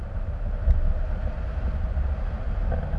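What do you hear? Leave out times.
Wind buffeting the microphone of a camera mounted on a hang glider in flight.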